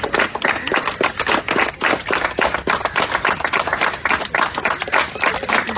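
A small crowd applauding, with many hand claps overlapping unevenly.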